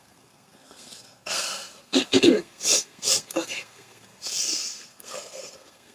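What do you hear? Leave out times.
A woman's breathing while crying: a short sniff early.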